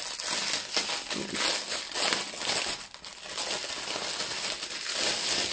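Plastic wrap crinkling irregularly as hands handle plastic-wrapped bundles of diamond-painting drill bags.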